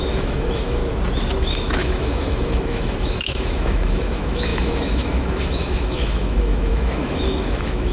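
Footsteps on a dirt woodland trail, with a bird calling in short, high notes repeated every second or so. One sharp click about three and a half seconds in.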